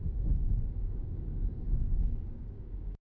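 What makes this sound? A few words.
vehicle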